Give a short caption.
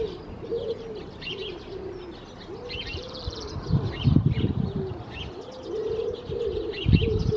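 Small finches, redpolls and siskins, twittering in quick clusters of high chirps, over a pigeon cooing in low repeated phrases almost throughout. A few low thumps stand out.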